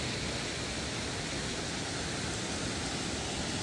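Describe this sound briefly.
Kaaterskill Falls waterfall: a steady, even rush of falling water.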